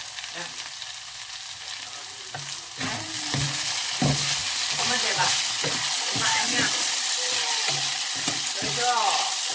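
Julienned potatoes sizzling in a nonstick frying pan while a wooden spatula stirs and scrapes through them; the stirring picks up about two and a half seconds in, with many short strokes, and one louder scrape of the spatula on the pan near the end.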